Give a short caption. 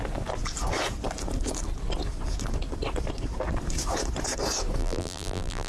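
Soft glutinous rice cakes being bitten and chewed, with many short, wet mouth sounds and lip smacks throughout, over a steady low hum.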